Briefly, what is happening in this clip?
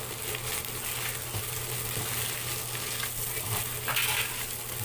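Stuffed-pepper filling with rice sizzling in a nonstick pan while a spatula stirs and scrapes through it, with a steady hiss and many small ticks of the spatula.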